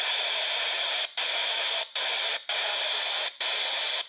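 Icom IC-R6 handheld scanner's speaker hissing with static: no station is being received on the tuned frequency. The hiss drops out briefly about five times as the tuning knob is turned a step at a time.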